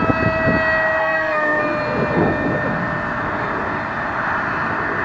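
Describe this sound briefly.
Electric motor and propeller of a small RC plane whining steadily in flight.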